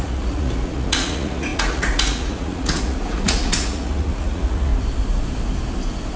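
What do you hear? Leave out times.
Irregular knocks and scrapes of a metal bicycle kickstand being handled and fitted against the rear of a mountain bike's frame, about a dozen short strokes, over a steady low hum.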